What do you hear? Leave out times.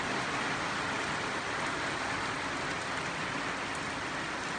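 Steady rain falling on garden foliage and ground, an even, unbroken hiss.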